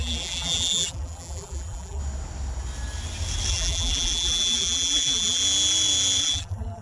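Electric nail file (e-file) with a metal bit filing a nail: a high-pitched whine with a grinding hiss. It stops after a couple of seconds, starts again about halfway through, louder, and cuts off near the end.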